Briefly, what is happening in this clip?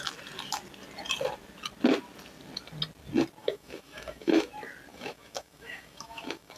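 A person chewing and biting into a piece of fried chicken, with faint, irregular crunches.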